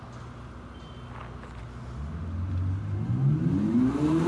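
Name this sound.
sports car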